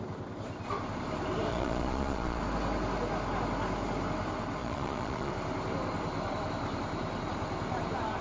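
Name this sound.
truck engine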